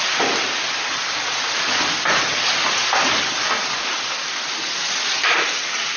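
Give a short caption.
Minced meat and vegetables sizzling steadily in a hot frying pan, stirred with a wooden spatula that scrapes the pan a few times. The steady sizzle is the sign of a properly hot pan.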